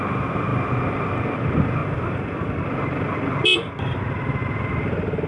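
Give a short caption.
Motorcycle engines running together in traffic, with vehicle horns tooting.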